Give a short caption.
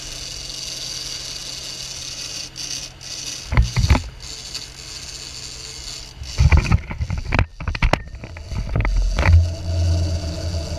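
Fishing boat's engine running under way with wind and water noise.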